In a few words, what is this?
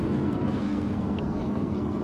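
boat motor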